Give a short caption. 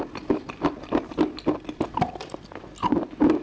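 Close-miked biting and chewing of a dry, crumbly white chalky block: a dense run of crisp crunches and crackles.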